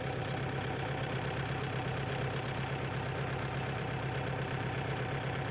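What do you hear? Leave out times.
Kubota L4708 tractor's four-cylinder diesel engine running steadily while it pulls a plow, heard from the driver's seat.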